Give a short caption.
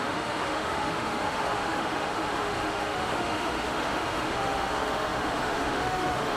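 Diesel engine of a 156 hp Merlo MultiFarmer 40.9CS telehandler running under load as it pulls a four-furrow plough through the soil.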